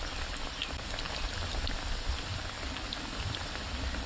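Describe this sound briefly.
Coated balut duck eggs deep-frying in a steel wok of hot oil.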